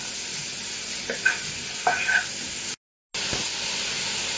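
Shredded carrot, leek and green chilli sizzling in butter in a wok while a spatula stirs them, with a couple of short scrapes against the pan between about one and two and a half seconds in. The sound cuts out for a moment about three seconds in, then the sizzling goes on.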